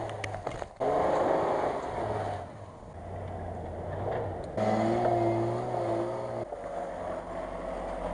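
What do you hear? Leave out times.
Off-road 4x4 engines revving under load as the vehicles push through deep mud and snow, the pitch rising and falling with the throttle. The sound changes abruptly several times between clips.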